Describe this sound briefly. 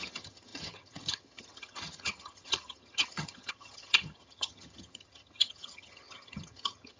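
Chewing and crunching of food, with bursts of paper and plastic crinkling as the wrapped burrito and a plastic-gloved hand are handled.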